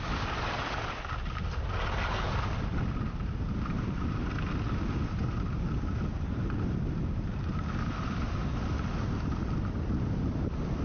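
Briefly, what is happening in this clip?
Wind rushing over a GoPro Hero 8's microphone and skis sliding on groomed snow during a fast ski run.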